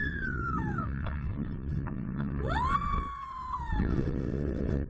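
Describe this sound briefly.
Girls screaming on a reverse-bungee thrill ride, about six long, high, held screams.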